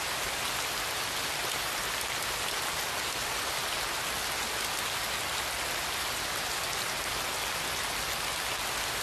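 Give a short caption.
Steady rain falling, an even hiss, with a few louder single drops standing out now and then.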